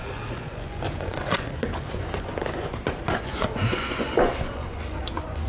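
Cardboard box of a Parrot Flypad controller being opened by hand: the inner box slid out and its lid lifted, with rustling and a handful of sharp clicks and taps, the loudest about four seconds in.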